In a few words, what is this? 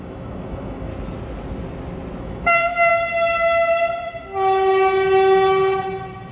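train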